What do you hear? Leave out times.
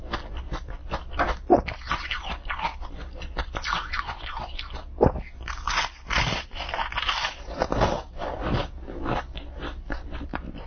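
Close-up crunching and chewing of coloured ice in the mouth: dense, irregular cracks and crackles as the ice is bitten and ground between the teeth.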